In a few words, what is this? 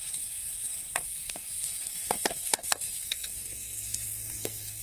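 frying food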